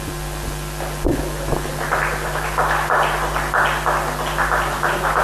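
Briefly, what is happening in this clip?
Steady electrical mains hum.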